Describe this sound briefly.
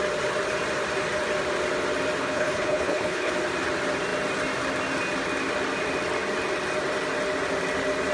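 A machine running steadily, a constant hum with a few held tones and no breaks.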